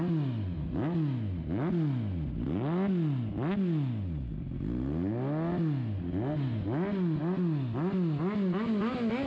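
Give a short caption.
Kawasaki Z1000 inline-four engine revved again and again through a Yoshimura Alpha slip-on silencer held by hand to the exhaust link pipe.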